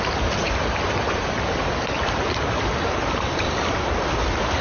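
Steady rush of a shallow stream running over rocks, an even hiss of moving water.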